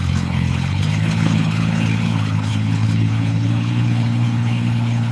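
Side-by-side UTV engine running at low revs as the vehicle creeps along, its pitch stepping up slightly with small throttle changes.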